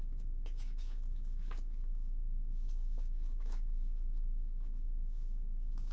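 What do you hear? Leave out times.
Pages of a glossy album photobook being turned by hand: scattered soft paper rustles and flicks, over a steady low hum that is the loudest thing throughout.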